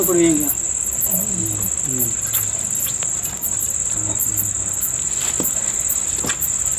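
Crickets chirping, a continuous high trill. A few faint clicks and a soft hum of a voice in the first two seconds.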